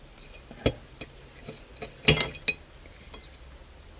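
A metal blade clicking and clinking against a ceramic plate as it cuts through a woody plant stem. There are several sharp, separate clicks; the loudest, a little past halfway, rings briefly.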